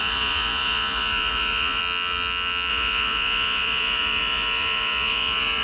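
Electric hair clipper buzzing steadily as it is run over a close-cropped scalp, shaving the head down.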